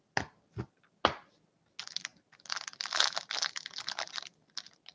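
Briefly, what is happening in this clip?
A few sharp taps.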